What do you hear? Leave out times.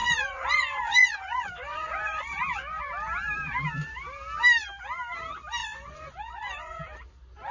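Newborn Jindo puppies crying: several high, wavering squeals overlapping almost without pause.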